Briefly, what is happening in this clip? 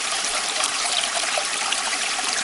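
A small stream flowing, a steady, even rush and splash of water with little deep rumble.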